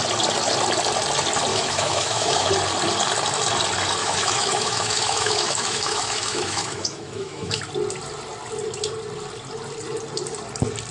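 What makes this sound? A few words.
rushing noise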